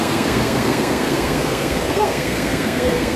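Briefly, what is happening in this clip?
River rapids rushing, a steady, even wash of whitewater noise.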